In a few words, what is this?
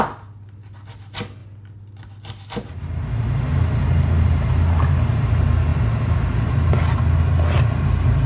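frying onions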